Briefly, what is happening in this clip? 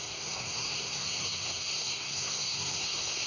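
Marinated mutton chops sizzling in shallow hot oil in a nonstick frying pan, a steady hiss as the chops are turned over with tongs.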